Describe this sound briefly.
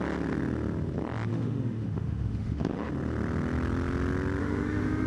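Motorcycle engine revving again and again, its pitch climbing and falling with each blip of the throttle.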